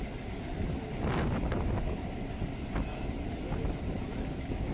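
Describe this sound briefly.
Passenger train running at speed, heard from inside the carriage by the window.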